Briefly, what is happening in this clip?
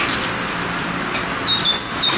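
Feral pigeon's wings flapping in several bursts of rapid wingbeats.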